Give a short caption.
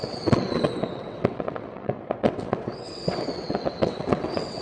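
New Year fireworks going off in many overlapping bangs and crackles.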